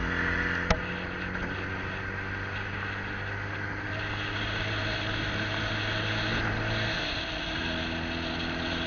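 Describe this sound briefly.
Motorcycle engine running under way, with wind noise; the engine note drops and picks up again several times as the throttle is eased and reopened or gears are changed.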